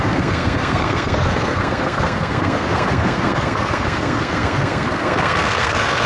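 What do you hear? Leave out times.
Wind rushing over the microphone of a motorcycle moving at highway speed, a steady noisy rush that buries the engine.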